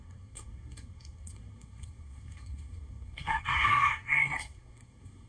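A rooster crowing once, a little over a second long, about three and a half seconds in; otherwise only faint clicks.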